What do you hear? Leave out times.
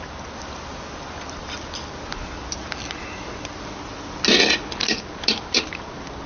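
A metal utensil clicking against the cast-iron Dutch oven and a plate as braised meat is lifted out.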